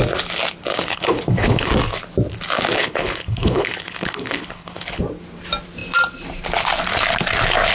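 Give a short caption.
A spatula stirs and folds thick custard cream in a glass bowl, with wet squelching and scraping against the glass.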